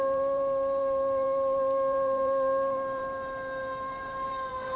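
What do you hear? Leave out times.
NTM 2836 1800kv brushless outrunner motor and propeller of an FPV plane spooling up for takeoff.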